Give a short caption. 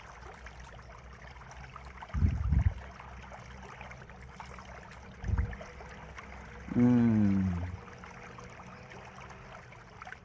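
Steady hiss with a few dull knocks from hands and a screwdriver working inside an opened laptop while its processor heatsink is unscrewed and lifted out.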